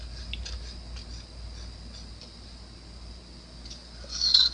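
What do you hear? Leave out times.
A stir stick scraping thick epoxy resin off the inside of a mixing cup.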